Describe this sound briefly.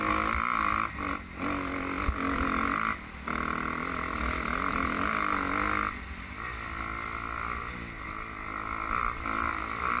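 Dirt bike engine being ridden on a rough trail, revving up and dropping back over and over as the throttle is worked.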